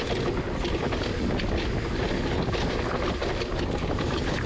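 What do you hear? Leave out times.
Mountain bike descending a dusty dirt singletrack at speed: steady wind rush on the camera microphone over the rumble of the tyres and light rattling on rough ground.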